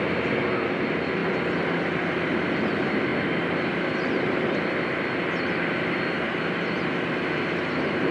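Helicopter destroyer JS Kaga's gas-turbine machinery heard as the ship passes: a steady rumble and hum with a faint held whine, unchanging throughout.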